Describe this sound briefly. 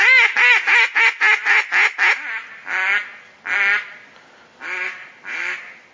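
Duck call blown by a hunter: a few loud, spaced single quacks.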